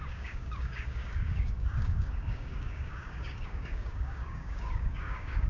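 Crows cawing repeatedly, many short harsh calls overlapping, over a low rumble on the microphone.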